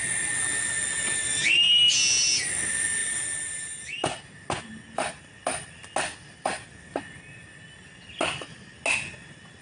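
Cicadas buzzing loudly with a high steady drone that swells twice and fades out about four seconds in. Then a machete chopping into a young coconut: about nine sharp strikes, roughly two a second, the last two after a short pause.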